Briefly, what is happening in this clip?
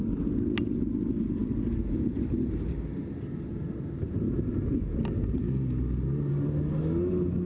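Vintage stand-up jet ski's two-stroke engine running under way, with water rushing past.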